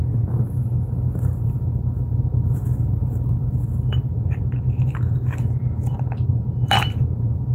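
White cockatoo's beak clicking and picking at a metal spoon in a small bowl: a run of light clicks from about halfway, then one sharp ringing clink of the spoon near the end. A steady low hum lies underneath.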